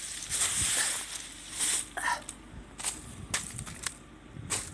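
Ice and snow crunching and cracking on a floating ice floe: about eight sharp, irregularly spaced cracks and crunches.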